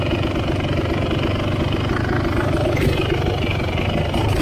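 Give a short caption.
Dirt bike engine running steadily at low revs while riding slowly along single-track trail.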